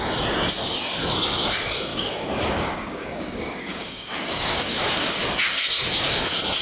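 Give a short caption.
Compressed-air blow gun hissing as it blows cleaning water off small carburetor parts just lifted from an ultrasonic cleaner.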